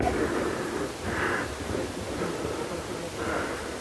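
Breathing close to the microphone, soft puffs of air every second or two, with one sharp click just after the start.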